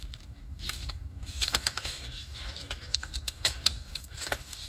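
Irregular small clicks and rattles of plastic wiring-harness connectors being handled and fiddled with, over a faint steady low hum.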